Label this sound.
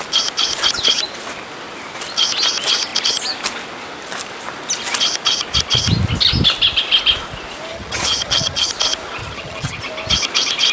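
bird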